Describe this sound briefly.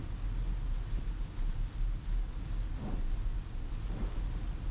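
Steady low rumble and hiss inside an electric car's cabin while driving through heavy rain: rain on the glass and tyres on the wet road.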